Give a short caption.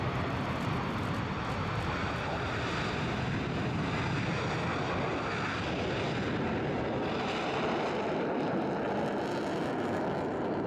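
Military jet aircraft, a Kawasaki T-4 jet trainer and fighter jets among them, taking off and flying low along the runway, giving a loud, steady jet noise.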